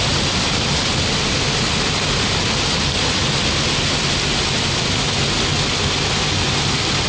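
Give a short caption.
Waterfall on a river, water falling in a steady, even rush with no change.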